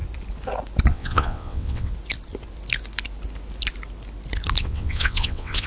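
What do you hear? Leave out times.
Close-miked biting and chewing of something crunchy.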